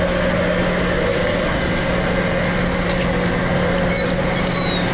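San Diego Trolley light-rail car standing at the platform with its doors open, giving off a steady electrical hum. A faint, short high whistle comes about four seconds in.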